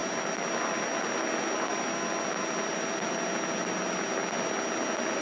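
Steady hiss of a light single-engine airplane's cabin in cruise flight, the engine muffled, with faint regular ticks about one and a half times a second.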